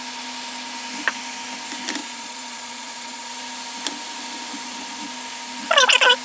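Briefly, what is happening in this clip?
Hot air rework gun blowing steadily at low heat, a constant even hum.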